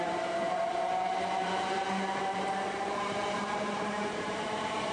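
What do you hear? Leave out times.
Electric multiple unit pulling away along the platform, its traction motors giving a stack of whining tones that climb slowly in pitch as it gathers speed.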